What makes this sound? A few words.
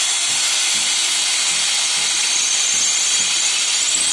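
electric drill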